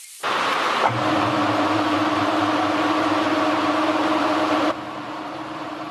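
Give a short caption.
Restored RF-30 mill-drill running.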